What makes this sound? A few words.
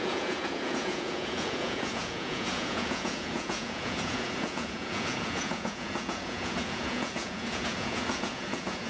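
freight train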